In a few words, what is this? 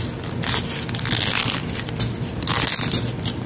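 cardstock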